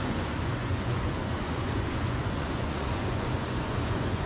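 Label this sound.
river water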